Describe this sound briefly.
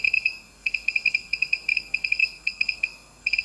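Gamma-Scout Geiger counter's ticker beeping rapidly and irregularly, one short high chirp for each detected pulse, so many that they crowd into a dense crackle with brief gaps. It is counting radiation from a pitchblende (uranium ore) sample set on its detector: a high count rate.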